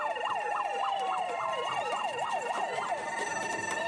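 Handheld megaphone's siren setting sounding a fast up-and-down yelp, about four sweeps a second, that stops about three seconds in. Several steady high tones are held underneath it.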